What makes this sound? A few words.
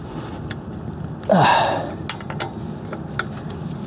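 grunt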